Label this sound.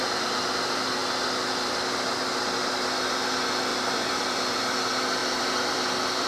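CNC router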